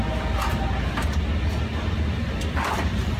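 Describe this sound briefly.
A few short clicks and knocks from a toddler handling a wire shelf basket of plumbing fittings.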